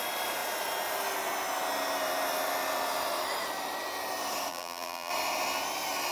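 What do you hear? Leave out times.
Cordless TICHOP TPS-140BL-B plunge track saw cutting through a 30 mm MDF board along its guide rail. The blade is steadily under load.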